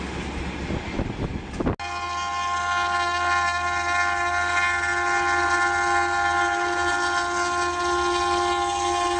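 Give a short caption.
An express train passes at speed behind a WAP-7 electric locomotive.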